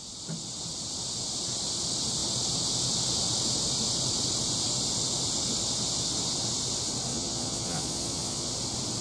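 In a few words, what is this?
insects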